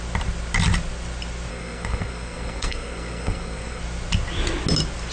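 A few scattered small clicks and taps, the strongest about half a second in, as a small flathead screwdriver tightens the brass top post screws on a rebuildable dripping atomizer's deck.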